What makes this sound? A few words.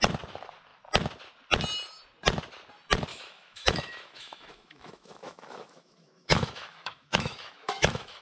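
pistol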